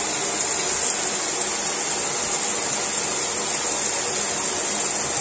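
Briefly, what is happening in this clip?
Steady rush of water running in a bathtub, an even hiss that does not change.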